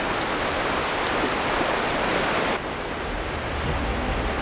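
Ocean surf breaking and washing up a sandy beach: a steady, loud rushing noise. About three seconds in it changes abruptly to a duller rush with more low rumble.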